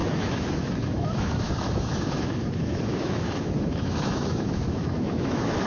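Steady wind rush buffeting the microphone of a camera moving downhill on skis, with the hiss of skis sliding over packed snow mixed in.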